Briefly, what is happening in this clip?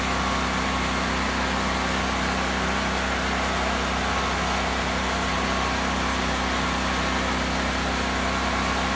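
An engine idling steadily, an unchanging low hum with no revving.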